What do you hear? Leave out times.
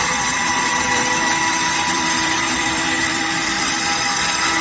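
CNC router spindle milling carbon steel plate: a steady whine with several fixed tones over continuous cutting noise.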